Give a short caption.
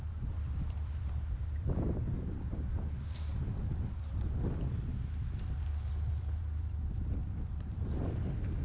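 Wind buffeting the microphone.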